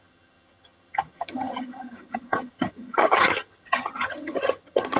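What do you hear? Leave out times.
A cardboard soap box is opened by hand and a paper wrapper is torn and crinkled off a bar of soap. It starts with scattered clicks and short rustles.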